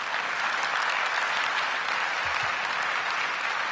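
Audience applauding steadily, a dense clapping of many hands.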